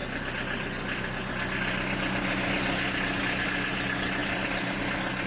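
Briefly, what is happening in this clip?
Peugeot 306 XLdt diesel engine idling cold after standing unused for 19 days, heard from inside the cabin.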